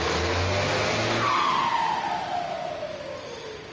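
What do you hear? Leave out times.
Mercedes-Benz 1721 bus's turbo-diesel engine pulling while driving, its KKK K27 turbocharger fitted with a 'pente' modification on the turbine to make it whistle.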